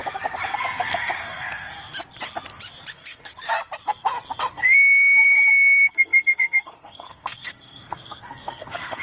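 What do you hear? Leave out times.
Gamefowl roosters crowing again and again, with clucking from the pens.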